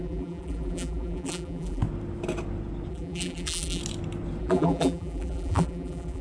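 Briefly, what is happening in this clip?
Pages of a large glossy photobook being turned by hand.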